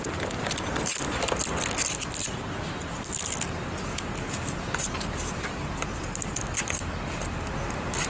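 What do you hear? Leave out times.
Wood chisel chipping and scraping old veneer and finish off a plywood panel: scattered sharp clicks and short scrapes, with flakes dropping onto a wooden bench.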